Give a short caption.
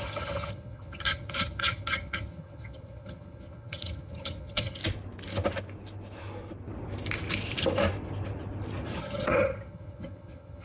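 Battered king oyster mushroom pieces deep frying in hot oil.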